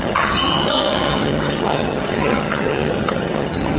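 Celluloid-type table tennis ball clicking off paddles and the table in a rally, a handful of sharp, separate ticks.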